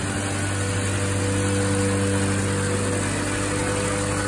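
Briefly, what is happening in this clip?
The Airbike 103 ultralight's Kawasaki 440 two-stroke twin engine running steadily at low speed.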